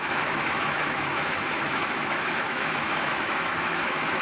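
Countertop electric blender running steadily at speed, grinding red chilies and lime juice into a sauce. It starts abruptly right at the beginning.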